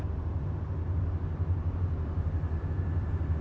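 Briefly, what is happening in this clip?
Car cabin noise while driving in city traffic.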